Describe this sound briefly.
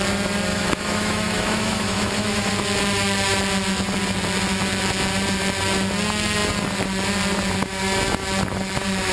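DJI Flame Wheel F550 hexacopter's brushless motors and propellers in flight, a steady buzzing hum heard from the camera on board, its pitch wavering a little as the craft manoeuvres.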